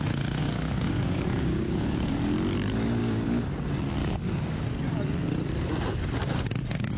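KTM motocross bike's engine running at race pace, heard from the rider's camera, its pitch rising and falling with the throttle, with a sharp knock about four and a half seconds in.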